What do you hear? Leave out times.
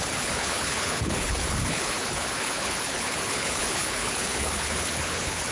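Steady rain falling, an even constant hiss, with a few brief low thumps.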